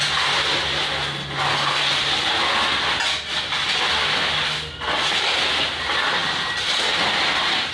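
Hand tools, a hoe and shovel, scraping and pulling wet cement mortar across a concrete floor: a rough, continuous scraping with brief pauses every second or two.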